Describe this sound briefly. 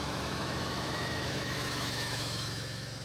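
Motorcycle engines as several bikes ride through a bend one after another, the engine note rising and falling in pitch as the riders throttle and pass by.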